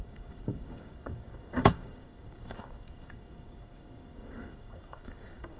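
Gear being handled on a plastic sit-on-top fishing kayak: scattered light clicks and one sharp knock about one and a half seconds in, over a steady low rumble.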